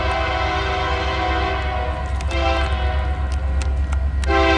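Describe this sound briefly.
A Union Pacific diesel locomotive's multi-tone air horn sounds four blasts: long, long, short, long, the grade-crossing signal.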